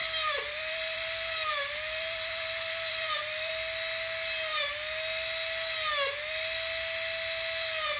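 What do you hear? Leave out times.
Master Carver flex-shaft rotary carver spinning a small rounded burr at high speed.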